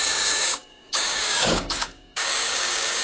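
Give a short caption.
Greenworks cordless drill boring a 6 mm hole through 3 mm steel strip clamped in a vise: the motor whines steadily while the bit cuts.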